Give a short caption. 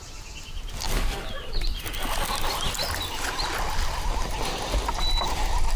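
Wind buffeting the microphone: an uneven low rumble throughout.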